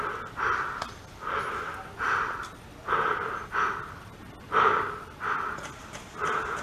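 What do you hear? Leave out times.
Quick, heavy breathing close to the microphone.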